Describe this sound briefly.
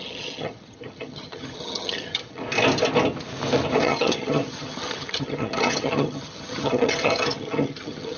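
Hillman Imp engine being turned over slowly by hand with a ratchet wrench for the first time in years: ratchet clicks and mechanical clatter in irregular spells. The engine still comes up on compression in some cylinders.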